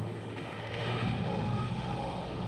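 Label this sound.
tractor engine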